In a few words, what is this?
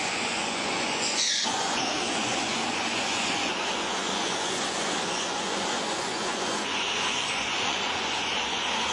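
go-kart engine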